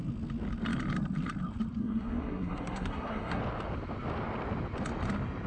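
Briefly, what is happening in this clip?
Riding noise from an e-cargo bike at about 20 km/h: wind buffeting the microphone and tyre noise.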